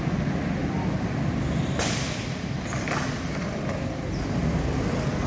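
Go-karts running on an indoor track: a steady engine drone, with two short hisses about two and three seconds in.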